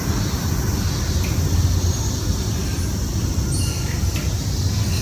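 Steady high-pitched insect drone, with a few short, high chirps scattered through it.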